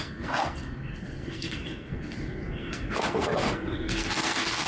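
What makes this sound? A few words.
paper and plastic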